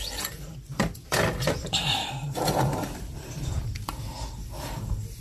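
A utensil knocking and scraping in a glass measuring cup of melted candle wax, breaking up a leftover chunk of wax. There are a few sharp knocks, the loudest about one and a half seconds in, with softer scraping between.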